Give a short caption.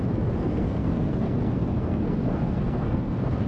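Vehicle engine running steadily under way, a constant low drone, with heavy wind buffeting the microphone.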